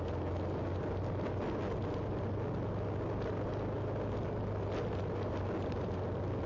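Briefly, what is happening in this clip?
Motorcycle engine running at riding speed, heard from the moving bike, with heavy wind noise over the microphone. The engine note steps up and down a few times with throttle and gear changes.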